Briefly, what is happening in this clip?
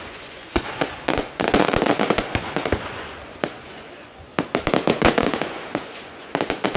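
Aerial fireworks bursting into crackling stars.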